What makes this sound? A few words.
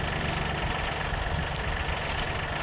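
tractor engine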